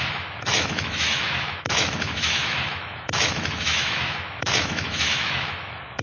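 A series of loud, noisy blasts, one about every second and a quarter, each sharp at the start and fading out over about a second.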